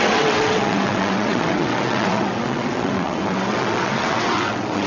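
Pack of BriscaF1 stock cars racing at full throttle, their V8 engines running loud together, with several engine notes rising and falling as the cars pass.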